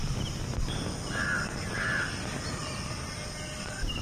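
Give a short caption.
Outdoor ambience.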